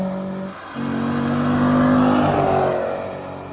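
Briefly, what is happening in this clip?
Race car engine accelerating hard, revs climbing.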